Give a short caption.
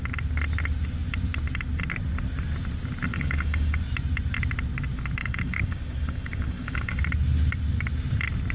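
Boat engine running steadily with a strong low rumble, with irregular clicks and crackles on top.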